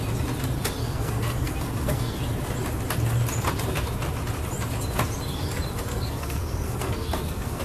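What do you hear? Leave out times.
Short bird chirps over a steady background hiss with many scattered sharp ticks.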